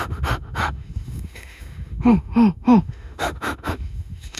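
A man's quick, sharp breaths, with three short groans in a row about two seconds in.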